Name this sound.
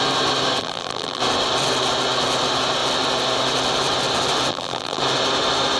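motorcycle engine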